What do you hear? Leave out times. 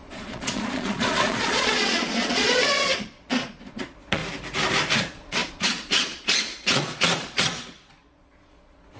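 Cordless drill driving screws.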